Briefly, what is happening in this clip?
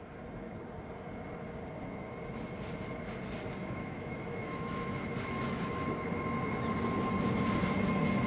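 Freight train of intermodal container wagons, hauled by an electric locomotive, approaching and passing close by.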